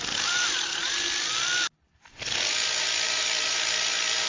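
A handheld power tool run in two bursts of about two seconds each, with a whine that wavers in pitch in the first burst and holds steady in the second; each burst stops abruptly, as when the trigger is released. It is being used on 13 mm bolts while the power steering pump and oil filter housing come off.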